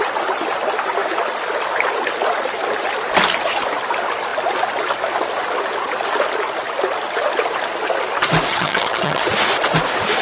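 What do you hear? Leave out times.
Water rushing and splashing around a single floating bamboo pole as a rider skims it across a pond, with a few sharp clicks at irregular intervals.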